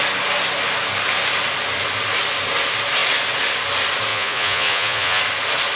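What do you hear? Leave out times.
Chicken breast pieces sizzling in hot cooking oil and sesame oil in a wok, a steady loud frying hiss. A spatula stirs the pieces in the later part.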